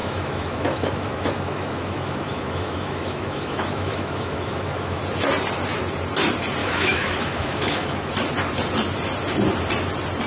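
Parts of a standing fan being handled and fitted during assembly: scattered knocks, clicks and rattles of plastic and metal, the loudest a little past halfway, over a steady low background hum.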